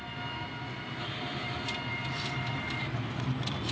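Small motor vehicle's engine running steadily while driving, heard from on board, with a faint whine and a few light rattles.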